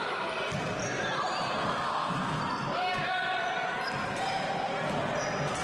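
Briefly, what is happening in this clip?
A basketball being dribbled on a hardwood gym floor during a youth game, with many voices talking and calling out over it in a large gymnasium.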